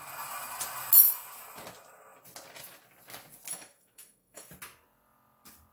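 Food packaging being handled on a kitchen counter: rustling for about two seconds with a sharp click, the loudest sound, near the end of it, then a scattering of light taps and clicks.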